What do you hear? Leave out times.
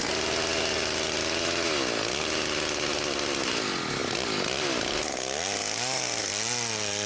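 Two-stroke chainsaw cutting into packed glacier snow, its engine revving up and down under load in waves.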